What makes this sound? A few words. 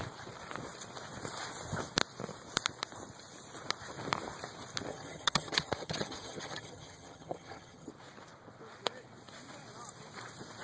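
outdoor ambience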